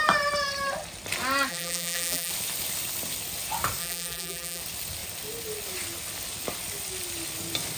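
Chicken, egg and vegetables sizzling steadily as they stir-fry in a wok, with a spatula clicking against the pan now and then. A brief high voice sounds at the start.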